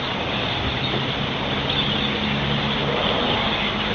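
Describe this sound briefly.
A huge flock of European starlings feeding on the ground, hundreds of birds chattering and calling at once in a dense, steady din.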